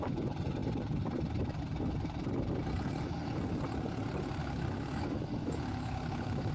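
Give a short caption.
Swaraj 744 XT tractor's diesel engine running hard under load as its rear wheels spin in deep sand.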